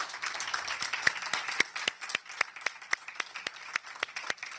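Audience applauding, with one person's close, sharp claps standing out at about four a second from about a second in.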